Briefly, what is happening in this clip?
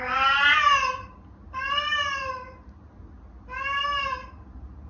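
A mother cat meowing over and over.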